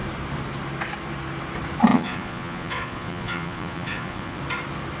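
Plastic injection moulding machine running through its cycle as the fruit-crate mould opens. A steady machine hum runs under short hissing clicks about every two-thirds of a second, with a louder clunk about two seconds in.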